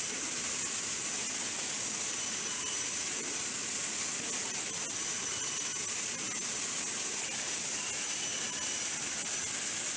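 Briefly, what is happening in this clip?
Plywood finishing-line machinery (sizer, sander and roller conveyor) running continuously: a loud, even industrial noise with a faint steady high whine.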